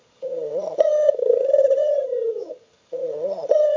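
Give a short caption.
White, red-eyed (albino) puter, a domestic Barbary dove, cooing nonstop.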